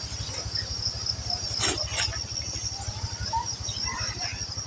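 Steady high-pitched chorus of insects in a garden, with two brief clicks about two seconds in.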